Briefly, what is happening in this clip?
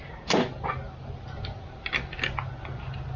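Plastic Nerf blasters being handled.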